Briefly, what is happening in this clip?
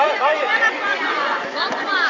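Many high voices shouting and calling over one another.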